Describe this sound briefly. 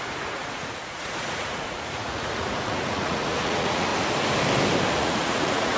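Sea waves breaking on a sandy beach and washing up the shore.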